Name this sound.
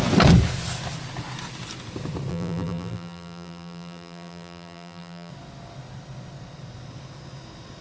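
car interior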